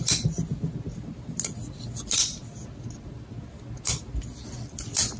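Benchmade Bugout axis-lock folding knife being opened and closed to test its pivot action. Its blade snaps into place with about six short, sharp metallic clicks, some in quick pairs, a second or so apart.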